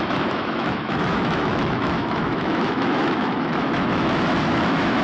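Aerial fireworks finale barrage: many shells bursting at once in a loud, unbroken rapid crackle of bangs.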